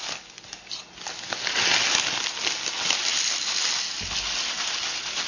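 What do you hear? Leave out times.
Dry Grape-Nuts cereal being poured in.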